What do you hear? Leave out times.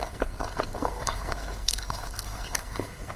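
Close-miked chewing of shrimp: a dense run of wet, crackly mouth sounds and small clicks.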